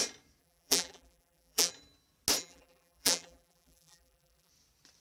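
A hammer striking thin painted sheet metal laid on a sandbag, five sharp blows just under a second apart that bash dents into the sheet, then stopping about three seconds in.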